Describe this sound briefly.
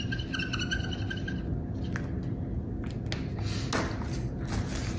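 Paper banknotes rustling and crinkling in the hands as they are pulled out and counted.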